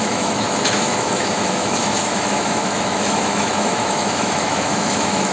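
Aquarium filter and aeration running: a steady bubbling, water-moving hiss with a low hum under it.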